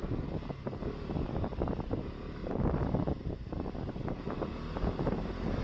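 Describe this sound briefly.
SYM ADX 125 scooter's single-cylinder engine running at low speed on a dirt track, with wind buffeting the microphone.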